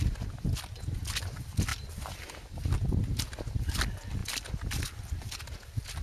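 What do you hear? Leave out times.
Footsteps at a steady walking pace across wet grass, slush and patches of snow, with a low wind rumble on the microphone.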